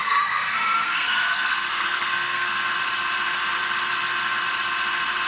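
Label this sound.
drone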